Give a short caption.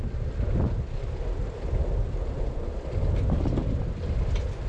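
Bicycle ridden steadily, with wind buffeting the handlebar-mounted microphone and tyre rumble, and a few short knocks and rattles along the way.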